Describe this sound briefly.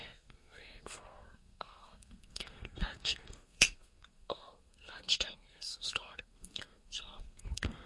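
Close-miked ASMR whispering into a handheld microphone, breathy and unintelligible, with many short sharp clicks scattered between the whispers.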